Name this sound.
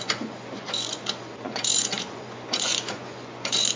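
ratchet wrench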